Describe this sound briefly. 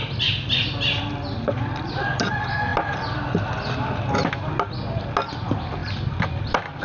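Cleaver chopping frog meat on a wooden cutting board, a run of sharp irregular knocks, while chickens cluck and a rooster crows in the background.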